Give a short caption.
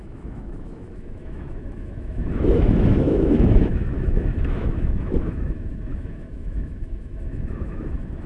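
Wind buffeting an action camera's microphone in flight under a tandem paraglider.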